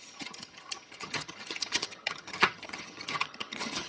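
Plastic packaging crinkling and rustling in quick, irregular crackles as it is handled, with the next figure being unwrapped.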